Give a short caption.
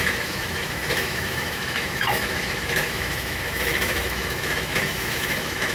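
Steady background hum and hiss.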